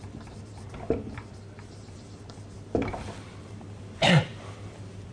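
A person coughing once, loudly and sharply, about four seconds in. Two softer short sounds come before it, one about a second in and one about three seconds in.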